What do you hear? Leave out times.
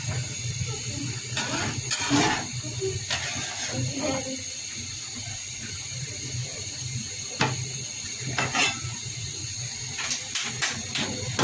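Curry of tripe and vegetables cooking in an aluminium karai with a steady hiss, while a metal spatula knocks and scrapes against the pan and the aluminium lid clinks as it is set on and handled.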